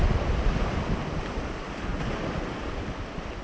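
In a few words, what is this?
ocean waves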